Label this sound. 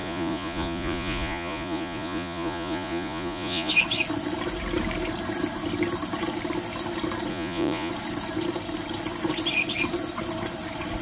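tap water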